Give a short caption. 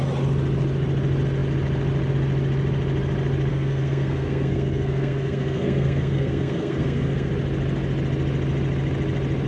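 Helicopter in flight heard from inside the cabin: a loud, steady drone of engine and rotors with a constant low hum.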